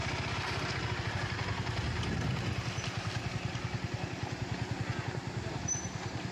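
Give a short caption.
Engines running close by with a steady, fast low throb.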